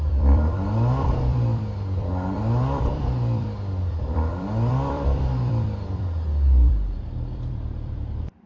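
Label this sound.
car exhaust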